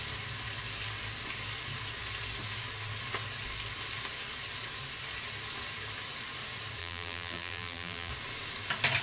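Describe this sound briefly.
Sliced onions and green chillies frying in butter in a large aluminium pot: a steady sizzle. A few sharp clicks cut through it.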